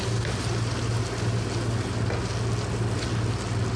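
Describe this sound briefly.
Thick tomato and tuna sauce with diced green pepper sizzling gently in a nonstick frying pan while a wooden spatula stirs it, with three faint clicks of the spatula. A steady low hum runs underneath.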